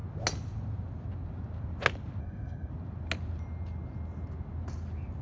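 Golf clubs striking balls: three sharp clicks about a second and a half apart, the second the loudest, over a steady low hum.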